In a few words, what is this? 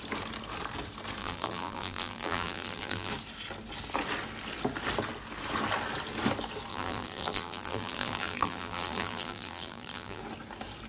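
kitchen tap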